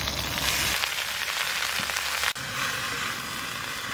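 Chopped leafy greens sizzling in hot mustard oil in a metal wok, with a steady frying hiss that drops out for an instant about two and a half seconds in.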